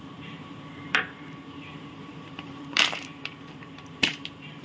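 Four sharp clicks or taps spread over a few seconds, above a steady low hum.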